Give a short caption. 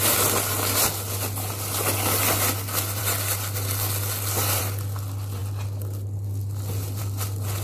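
Thin plastic bag crinkling and rustling as it is handled around a foot and a cotton sock is pulled on over it. A steady low hum runs underneath.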